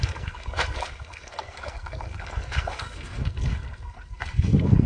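Water splashing and dripping as a cast net is drawn up out of shallow muddy water by hand. A louder low rumble comes in about four seconds in.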